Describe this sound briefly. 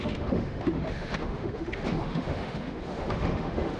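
Wind on the microphone and water moving against a boat.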